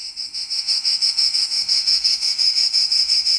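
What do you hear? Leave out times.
Cicadas singing.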